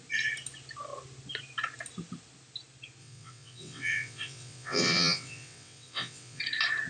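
Scattered clicks and taps of a computer keyboard and mouse, with one louder, longer noise about four and a half seconds in.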